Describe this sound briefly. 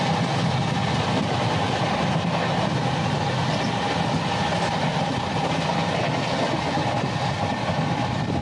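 Uday Express double-decker train running at speed, heard from an open coach doorway: a continuous rumble of wheels on rail mixed with rushing air.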